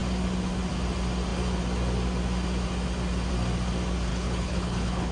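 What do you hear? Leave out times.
Steady cockpit drone of a single-engine light aircraft's piston engine and propeller in flight.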